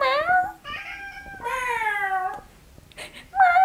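Domestic cat meowing several times: a short rising meow, a long meow that falls in pitch, and a louder rising meow near the end.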